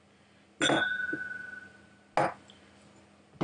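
Glassware clinking: one glass strike about half a second in that rings on clearly for over a second, then a short, sharp knock about two seconds in.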